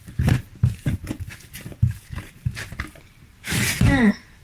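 Hands kneading and pulling apart sticky homemade cornflour-and-shampoo slime on a work surface: irregular soft taps and tearing sounds, with a louder smack about four seconds in. The sound cuts off suddenly near the end.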